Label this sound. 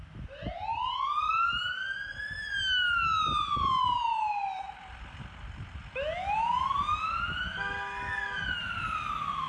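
siren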